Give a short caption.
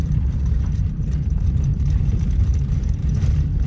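A car's steady low rumble heard from inside the cabin as it drives on a gravel road: engine and tyres on the loose unpaved surface.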